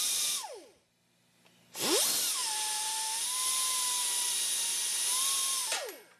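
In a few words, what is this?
die grinder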